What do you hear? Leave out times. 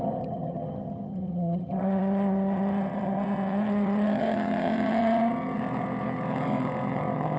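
Nissan 350Z's VQ35 V6 engine and exhaust under hard track driving, loud throughout.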